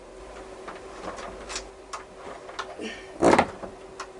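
Scattered clicks and knocks of motorcycle parts being handled and fitted by hand, with one louder clunk a little past halfway through, over a faint steady hum.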